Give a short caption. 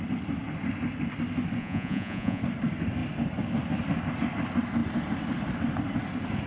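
A narrow-gauge (27.5-inch) sugar-mill steam train running past.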